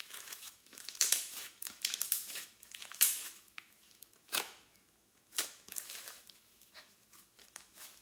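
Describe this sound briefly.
Hands squeezing, pressing and folding a large mass of slime mixed with clay and floam beads, giving irregular sticky crackling and popping sounds.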